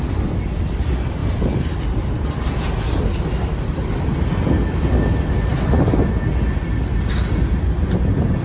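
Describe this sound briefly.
Covered hopper cars of a freight train rolling past close by: a steady heavy rumble of steel wheels on the rails, with a few brief sharper metallic sounds standing out.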